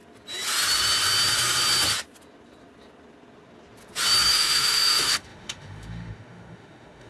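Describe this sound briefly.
Electric drill run in six short bursts, the third the longest, each with a steady high whine, drilling holes through a clear plastic sheet laid on a wooden plank. Small clicks and handling noises follow as the parts are fitted.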